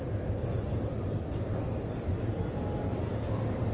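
Steady background din of a large, busy exhibition hall: a constant low rumble with a hazy murmur above it and no distinct events.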